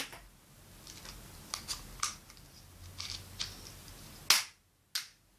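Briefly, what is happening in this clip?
Yellow plastic toy crossbow clicking and snapping as it is cocked and fired with ping pong balls.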